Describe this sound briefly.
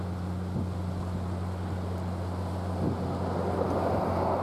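Wind buffeting the microphone in uneven gusts over a steady low hum.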